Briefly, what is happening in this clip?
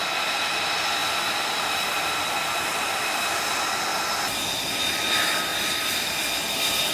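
F-35B's Pratt & Whitney F135 jet engine running at low power on the ground: a steady whine of several high held tones over a rushing hiss.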